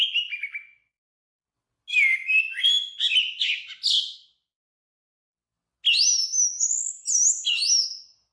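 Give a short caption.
Orange-headed thrush singing.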